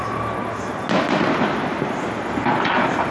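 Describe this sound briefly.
Aerial firework shells bursting.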